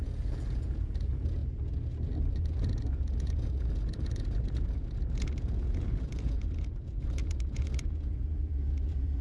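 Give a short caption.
Car driving slowly along a rough, potholed dirt road: a steady low rumble of engine and tyres with scattered knocks and rattles from the uneven surface.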